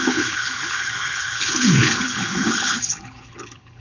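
Bathroom sink tap running steadily into the basin while water is splashed onto a face. The flow cuts off abruptly about three seconds in as the tap is shut.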